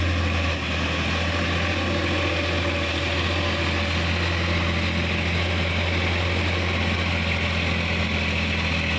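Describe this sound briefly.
TAFE 5450 DI tractor's diesel engine running steadily under load while pulling a rotary tiller through wet paddy mud, with a deep steady hum.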